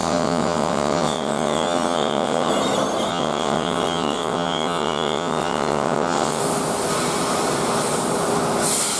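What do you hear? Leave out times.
Irish Rail 2600 Class diesel multiple unit, with Cummins NTA-855 underfloor engines, running into the platform.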